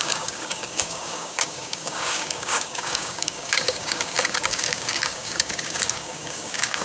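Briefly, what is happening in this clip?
Plastic case of an HP Pavilion laptop being pried apart by hand: scattered, irregular clicks and snaps as the clips between the top deck and the bottom case let go, with several sharp louder cracks among softer ticks.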